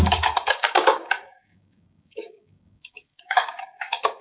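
Typing on a computer keyboard with mouse clicks: a quick run of keystrokes in the first second or so, a short pause, then a few scattered clicks near the end.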